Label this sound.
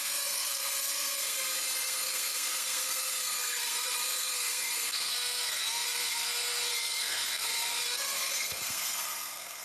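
power tool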